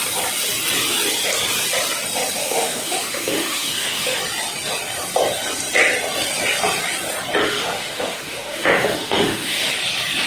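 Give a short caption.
Egg and onion-tomato masala frying in a pan with a steady sizzling hiss, while a wooden spatula stirs and scrapes through it, with short scrapes and taps now and then.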